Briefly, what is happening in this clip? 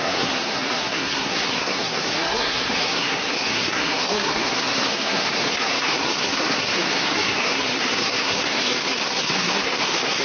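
Steady rain falling on a wet street, an even hiss that grows a little louder over the stretch.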